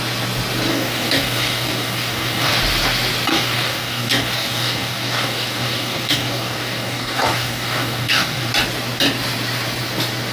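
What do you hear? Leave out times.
Spatula stirring chicken, potatoes and carrots in a metal frying pan, with irregular clinks and scrapes against the pan over a low sizzle.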